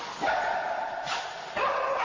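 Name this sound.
dog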